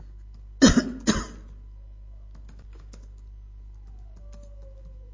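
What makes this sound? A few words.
cough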